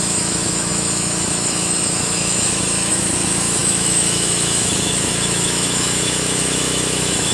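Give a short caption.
A 10 hp Briggs & Stratton lawn tractor engine running on a newly fitted one-piece Flo-Jet carburetor, just after starting.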